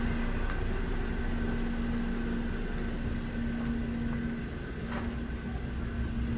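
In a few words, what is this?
car horn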